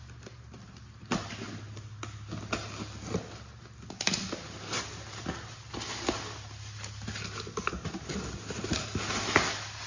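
A cardboard shipping box being opened by hand: tape pulled off, flaps pulled open and packing paper crinkling, with scattered knocks and rustles. A steady low hum runs underneath.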